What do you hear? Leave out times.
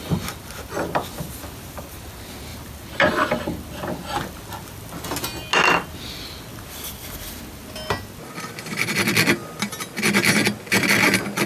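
Hand saw cutting a block of purpleheart held in a bench vise. A few light knocks come first.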